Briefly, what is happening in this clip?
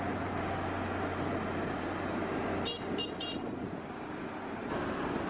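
Motor grader's diesel engine running steadily under load as it grades gravel.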